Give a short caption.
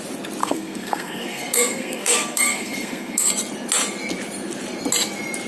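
A metal spoon clinking and scraping against a glass mixing bowl as a chopped salad is stirred.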